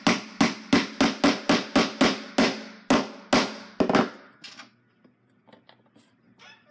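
A hammer driving a nail into a wooden kit piece: a quick run of about a dozen sharp blows, roughly three a second, stopping a little after four seconds in. After that there are only a few faint small knocks.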